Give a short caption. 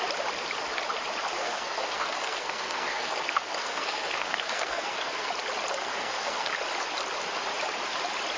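Shallow stream running over rocks, a steady rushing.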